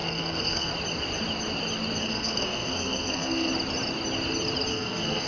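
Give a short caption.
Crickets trilling steadily, several overlapping high, pulsing chirr lines.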